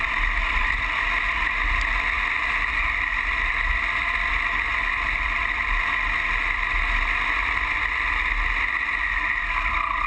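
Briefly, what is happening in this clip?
Triumph Tiger Explorer's three-cylinder engine droning steadily as the bike rides a rough gravel track, heard from a camera low on the front fork with wind buffeting the microphone.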